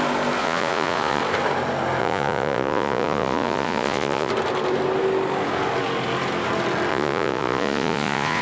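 Dirt-track modified race cars' V8 engines running hard as they lap the oval, several engines overlapping, their pitch rising and falling as cars pass. The sound dips briefly near the end.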